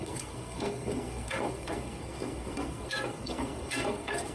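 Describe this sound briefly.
A steel spoon stirring potato chunks and spices frying in oil in a stainless steel pan, with irregular sharp clinks and scrapes of metal on metal over a light sizzle.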